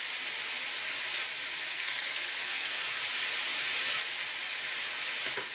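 Chicken and vegetables sizzling steadily in a wok over a gas flame: an even frying hiss.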